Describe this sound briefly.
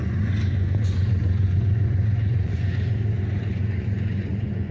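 Double-stack container train rolling past: a steady low rumble of steel wheels on rail under the drone of its GE diesel locomotives moving away, slowly getting quieter, with a few scattered clicks from the wheels and couplers.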